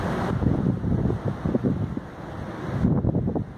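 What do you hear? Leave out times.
Sea surf washing against rocks, with wind buffeting the phone's microphone.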